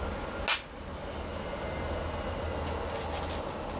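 A Go stone placed on a wooden Go board with one sharp click about a second in, followed near the end by a few faint clicks of stones clinking in the stone bowl, over a low steady hum.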